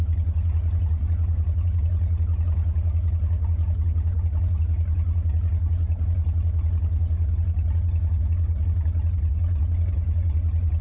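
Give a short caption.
Powerboat engine running steadily at low cruising speed, a loud, even, deep drone.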